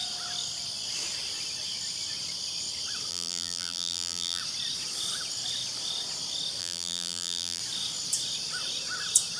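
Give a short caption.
Pre-dawn insect chorus.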